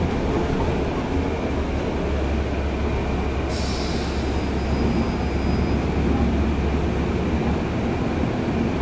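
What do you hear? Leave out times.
Interior noise of a NABI 40-SFW transit bus under way, heard from the rear seats: its Cummins ISL9 diesel engine running under a steady low rumble of road and tyre noise, with a faint steady high whine.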